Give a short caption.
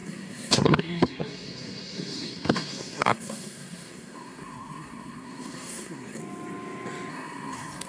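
Automatic tunnel car wash running: steady machinery noise with a faint whine, as the cloth strips and brushes sweep over the car.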